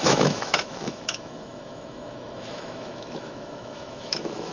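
A few sharp clicks and knocks, like hard objects being handled, in the first second and a half, then a faint steady hiss. Another click comes a little after four seconds and a soft thump near the end.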